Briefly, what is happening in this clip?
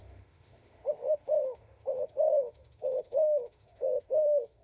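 Spotted dove cooing over and over, its low coos coming in short phrases of two to four notes with brief pauses between phrases.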